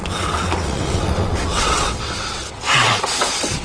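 A man's sharp, noisy gasping breaths, several in a row with a cluster near the end, as he is grabbed and held from behind, over a low steady rumble.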